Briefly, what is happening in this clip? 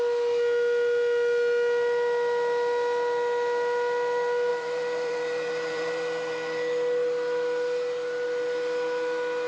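Wooden boards knocking and clattering as they are handled.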